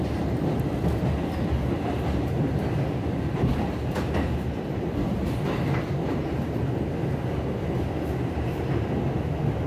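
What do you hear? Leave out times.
New York City subway N train running at speed, heard from inside the car: a steady low rumble with a few sharp wheel clicks scattered through it.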